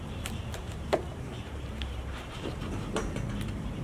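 A knife cutting through a crisp, pan-toasted pita on a plastic cutting board. It makes a few scattered crunches and taps, the loudest about a second in.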